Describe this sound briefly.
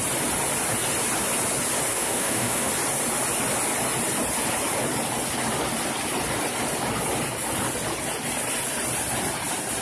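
Heavy hail pelting down: a loud, steady, dense clatter of small hailstones striking asphalt pavement.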